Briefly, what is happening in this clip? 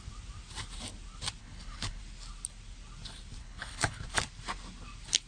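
Kitchen knife slicing watermelon into wedges on a plastic cutting board: irregular crisp cuts through the rind and flesh, with sharp knocks of the blade against the board.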